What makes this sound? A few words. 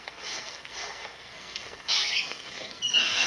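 door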